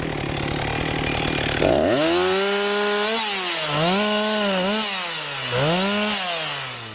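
Ported Husqvarna 357 XP two-stroke chainsaw idling, then opened to full throttle about two seconds in and bucking the felled log. The engine pitch dips several times under the cutting load and recovers, then drops back toward idle near the end.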